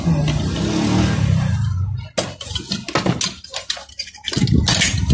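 Sharp metallic clicks and clinks of a microwave magnetron's sheet-steel housing and aluminium cooling fins being worked apart by hand, coming thicker near the end. They follow a sustained noisy sound of about two seconds.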